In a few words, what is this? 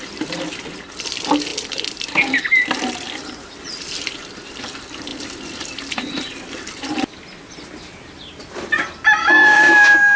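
rooster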